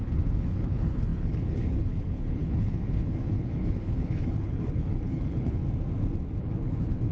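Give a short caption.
Steady low rumble of engine and airflow noise inside the cabin of a Boeing 777 airliner descending on approach.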